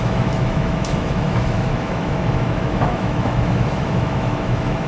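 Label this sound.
ship machinery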